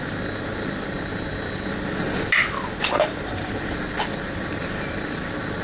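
A few short wet squelches as fingers pry a disc of set gelatin chicken-stock jelly loose from a small ceramic bowl, the loudest a little under halfway through, followed by two smaller ones and a faint click.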